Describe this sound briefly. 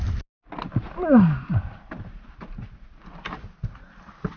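Hikers scrambling up a steep, wet, icy rock slab: grunts and wordless exclamations.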